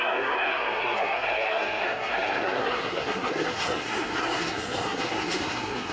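Royal New Zealand Air Force Boeing 757's twin turbofan engines on a low pass. A stack of whining tones falls in pitch as the jet goes by and gives way to a broad jet roar.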